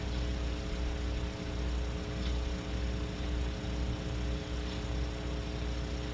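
Steady electrical hum and hiss from a nest-box camera's audio pickup, several fixed humming tones over a low rumble. A few faint ticks come through about every two to three seconds.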